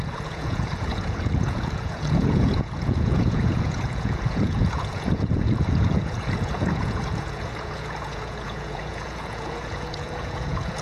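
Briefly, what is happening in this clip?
Shallow river water running steadily over a gravel and stone bed.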